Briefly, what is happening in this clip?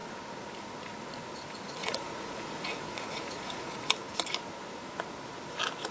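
Small pointed craft scissors snipping into a thin paper decoupage layer: a dozen or so faint, short snips scattered irregularly, some in quick pairs.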